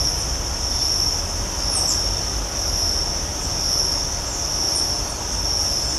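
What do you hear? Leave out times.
Insect chorus of crickets: one high, evenly pulsing trill that runs on unbroken.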